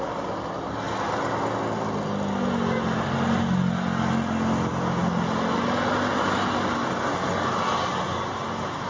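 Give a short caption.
Airbus A320-family airliner's jet engines rolling out along the runway with ground spoilers raised: a steady rush of engine noise.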